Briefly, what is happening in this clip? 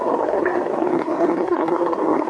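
Steady rushing rumble of the space shuttle's ascent, heard from the launch broadcast through a small computer speaker, with no deep bass.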